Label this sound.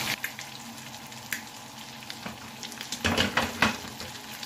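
frying food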